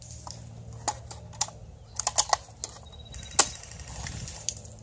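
Airsoft guns snapping off shots in an irregular string of sharp clicks, one loud crack about three and a half seconds in and a quick run of three just before it, over a steady low rumble.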